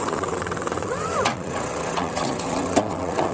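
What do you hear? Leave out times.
Cat hydraulic excavator running steadily while its Okada demolition shear grips and breaks apart steel guardrail and wooden posts, with many scattered sharp cracks, metal clanks and creaks.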